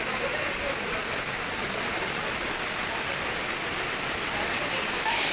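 Steady rush of a waterfall heard from some way off. A little over four and a half seconds in it jumps suddenly much louder and brighter: the close rush of water cascading over rocks.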